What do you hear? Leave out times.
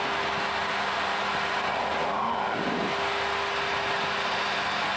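Cockpit noise of the Super Guppy Turbine's four Allison 501 turboprop engines and propellers running steadily on final approach: an even rush of engine and airflow noise with a constant low propeller tone.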